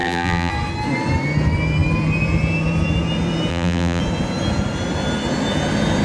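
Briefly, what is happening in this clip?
Robinson R66's Rolls-Royce RR300 turbine engine spooling up: a layered whine rising steadily in pitch and growing slightly louder.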